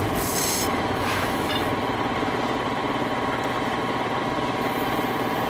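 Wood lathe running steadily, with a brief high hiss at the start.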